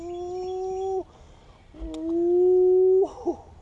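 A man's drawn-out laughter, held as two long, high, steady cries of a bit over a second each. The second cry is louder and rises slightly before breaking off.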